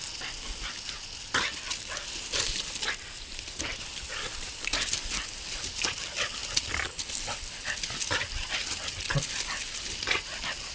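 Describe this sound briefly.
Garden hose spray nozzle hissing steadily as water hits gravel and grass, while a Boston Terrier plays in the spray making dog sounds. Many short, sharp sounds come through the hiss.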